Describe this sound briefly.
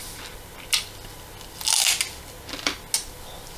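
Raw broccoli being bitten and chewed: crisp crunching of the dense stalk and florets, with a few louder snapping bites. The hardness of the raw stalk makes for long, effortful chewing.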